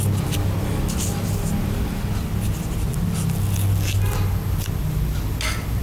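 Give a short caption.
Low steady hum under scattered light scrapes and clicks of small objects being handled.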